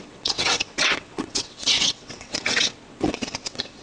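Paper and packaging being handled: a Lego instruction booklet and printed packaging rustling and crinkling in several short, irregular bursts.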